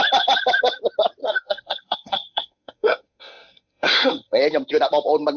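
A man laughing in a fast, even run of short bursts, then talking again about four seconds in.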